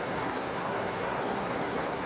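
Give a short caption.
Fast-flowing river rushing over rocks, a constant hiss of water.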